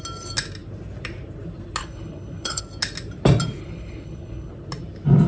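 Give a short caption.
Kitchen clatter: a metal spoon clinking against a drinking glass and a swing-top glass jar, with glass and jars set down and knocked on the counter. A couple of dozen separate clinks and knocks at irregular intervals, a few ringing briefly.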